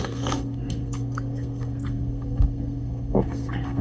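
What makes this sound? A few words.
drinking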